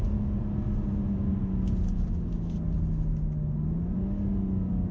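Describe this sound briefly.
BMW M550d's quad-turbo 3.0-litre inline-six diesel heard from inside the cabin, pulling in a low gear. Its note rises and falls several times as the car speeds up and eases off.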